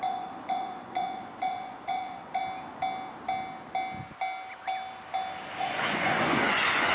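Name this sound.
train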